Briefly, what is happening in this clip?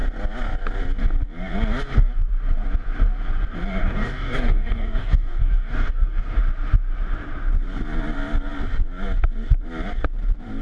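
KTM 150 SX single-cylinder two-stroke engine revving hard, its pitch rising and falling again and again as it is ridden fast through the gears on a bumpy dirt trail. Under it runs a steady low rumble of wind on the microphone, with frequent knocks and rattles from the bike over rough ground.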